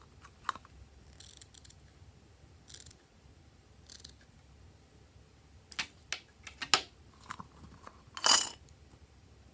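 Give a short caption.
Handling sounds of slime: scattered soft clicks and sticky crackles as slime is poured into a glass dish and squeezed out of a rubber balloon.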